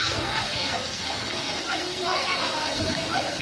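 Steady hiss of rain falling on a flooded street, with faint voices in the background and a brief high-pitched voice near the start.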